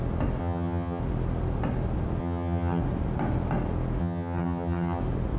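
Scattered light clicks and taps, about eight spread unevenly over several seconds, over a steady low hum.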